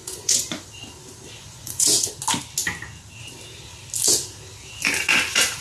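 Plastic squeeze bottle of barbecue sauce being squeezed: a dozen or so short squirts and crackles of the plastic in uneven bursts as the sauce is drizzled out.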